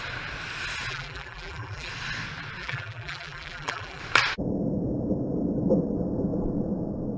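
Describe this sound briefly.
Ice hockey play: skates scraping on the ice and sharp cracks of sticks and puck.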